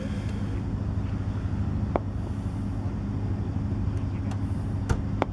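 A steady low hum with a faint even background noise, broken by a few isolated faint clicks.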